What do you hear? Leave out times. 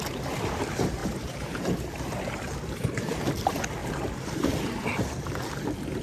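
Water splashing and sloshing against the plastic hull of a sit-on-top kayak as it is paddled through light chop, with wind buffeting the microphone.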